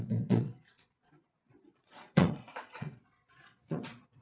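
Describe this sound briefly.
Metal trading-card tin being handled and opened on a glass counter.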